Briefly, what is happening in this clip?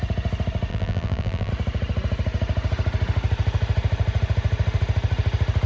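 Honda CRF250L Rally's single-cylinder four-stroke engine idling steadily, its level rising and falling a little over the stretch.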